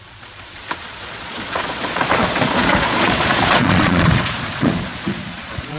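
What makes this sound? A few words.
chainsaw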